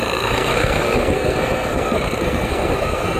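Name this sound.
motorcycle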